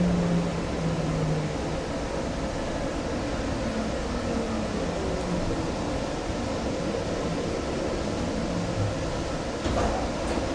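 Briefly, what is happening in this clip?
Inside a Kinkisharyo light rail car under way.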